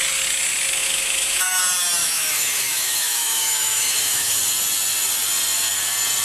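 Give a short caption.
4.5-inch angle grinder with a masonry diamond blade cutting a slit through a steel stud track: a steady motor whine with the rasp of the blade biting into the metal.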